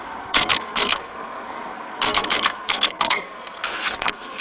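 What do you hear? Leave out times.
Vintage Bar-Let portable typewriter being typed on: sharp clacks of keys and typebars striking, in irregular runs.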